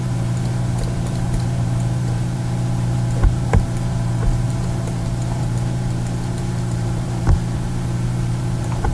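Computer keyboard keys and mouse buttons clicking a handful of times, the loudest click about seven seconds in, over a steady low hum.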